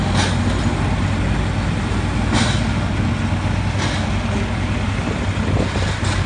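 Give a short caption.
Heavy diesel engines of a street-milling crew running steadily: a dump truck close by.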